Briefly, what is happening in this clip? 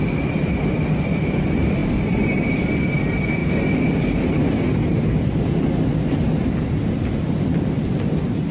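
Moscow metro train rumbling through the station.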